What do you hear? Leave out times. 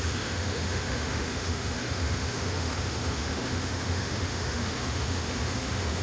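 Bachmann HO scale diesel locomotive pulling its freight cars around a track loop.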